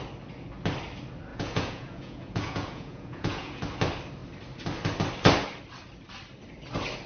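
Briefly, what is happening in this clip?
Boxing gloves punching a 100 lb sand-filled heavy bag.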